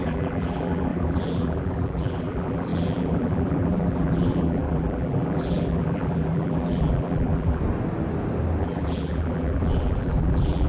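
City rooftop ambience: a steady low rumble of traffic, with a small bird chirping over it, about one or two short chirps a second. A low engine drone swells for a few seconds near the end.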